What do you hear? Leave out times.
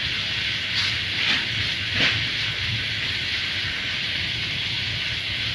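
Oil sizzling steadily around chickpea-flour fritters frying in the cups of a cavity pan.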